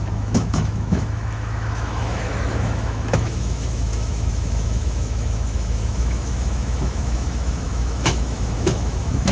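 Steady low hum of an idling vehicle engine, with several sharp knocks and bumps from a wooden desk being lifted and carried.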